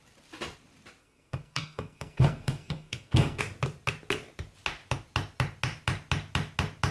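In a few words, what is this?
knocking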